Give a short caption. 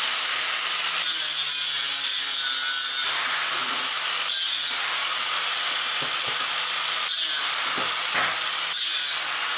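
Angle grinder with a 36-grit 3M Cubitron fibre disc running and grinding the surface of a steel bar clean. Its steady high whine runs throughout while the disc bites into the metal in repeated strokes.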